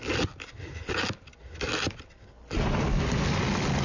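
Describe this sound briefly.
Small birds chirping in the background through a string of separate short sounds.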